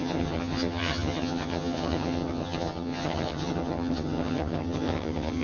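Autocar/Heil Half/Pack garbage truck running a packing cycle: the truck's engine and hydraulics hum steadily while trash in the hopper crackles and crunches as it is compacted.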